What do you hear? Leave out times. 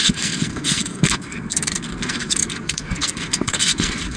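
Dry woven fiberglass cloth being draped and smoothed by hand over a foam plug: dry rustling and rubbing with scattered small ticks.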